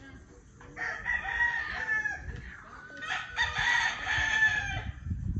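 Rooster crowing twice, each crow about a second and a half long, the first starting about half a second in and the second about three seconds in.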